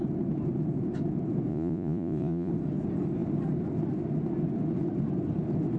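Steady cabin noise of a Boeing 737-800 in flight, the even rush of its CFM56 engines and airflow, unchanging throughout, with one faint tick about a second in.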